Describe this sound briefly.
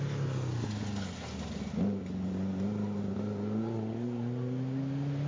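Rally car engines revving hard, their pitch climbing and falling through gear changes.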